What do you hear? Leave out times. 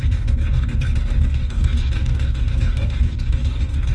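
Motorboat engine running steadily under way, a deep even rumble, with the churning of its wake and prop wash close by.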